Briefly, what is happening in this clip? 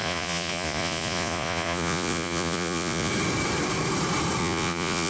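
Four CFM F108 turbofans of a Boeing KC-135T Stratotanker at takeoff power on the runway roll: loud, steady jet noise with a whining fan tone.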